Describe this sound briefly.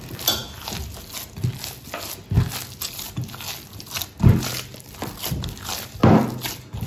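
Hands kneading wet pizza dough in a glass mixing bowl, working in the olive oil: irregular squelches and slaps, with a few louder thumps.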